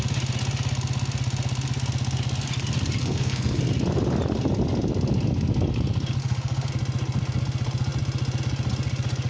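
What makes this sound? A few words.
engine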